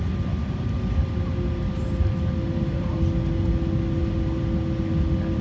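Steady cabin noise inside an Embraer 190 taxiing: its General Electric CF34-10E turbofan engines running at low taxi power over a low rumble. A new steady tone comes in about two and a half seconds in.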